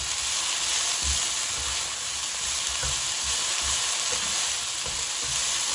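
Broccoli florets sizzling in hot olive oil in a non-stick frying pan over high heat, with irregular dull knocks and scrapes of a spatula stirring them.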